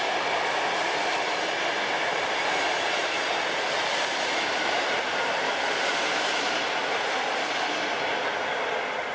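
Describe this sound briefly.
EP08 electric locomotive and its passenger coaches passing at speed.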